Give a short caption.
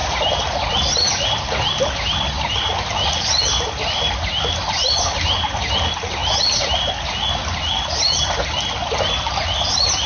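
Birds chirping steadily.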